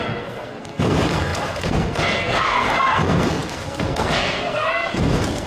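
Basketball play on a gym court: about four heavy thuds of the ball and players on the hardwood floor, with shouting voices between them.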